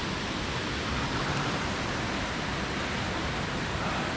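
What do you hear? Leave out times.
Steady rushing of river water: an even, unbroken noise.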